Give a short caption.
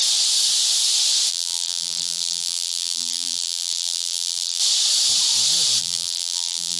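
Steady high-pitched drone of insects, likely cicadas.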